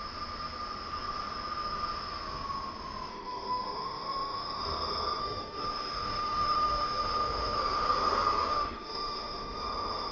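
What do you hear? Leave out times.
A fire engine siren sound, a steady high wail that dips slightly and swells in loudness.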